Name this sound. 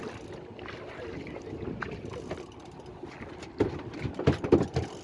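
fish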